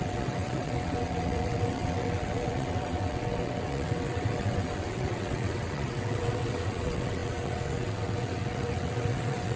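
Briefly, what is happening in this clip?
Steady low hum and hiss of machinery in a tire shop service bay.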